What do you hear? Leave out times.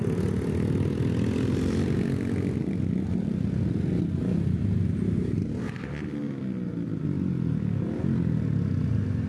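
Motorcycles and cars pulling away and passing close by at a street crossing, their engines running with pitch rising and falling.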